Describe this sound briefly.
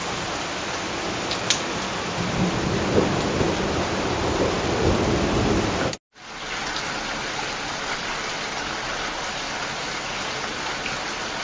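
Steady rainfall.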